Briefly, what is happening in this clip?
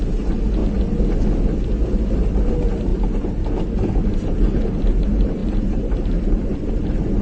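Steady low rumble of a vehicle being driven, engine and road noise together.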